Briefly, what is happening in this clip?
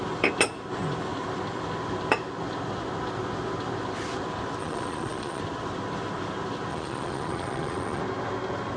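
Poreba 46-inch heavy engine lathe running, with a steady hum from its gearbox and feed drive.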